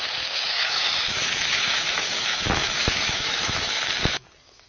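Chakramuni (vitamin) leaves sizzling loudly in hot oil in a kadai as they are sautéed to wilt, with a few knocks of a metal spatula against the pan. The sizzle cuts off abruptly about four seconds in.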